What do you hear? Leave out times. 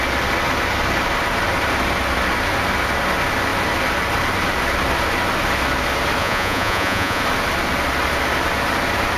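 A B-17 bomber's four Wright R-1820 Cyclone radial engines running at high power during takeoff and the climb-out, heard from inside the fuselage as a loud, steady drone.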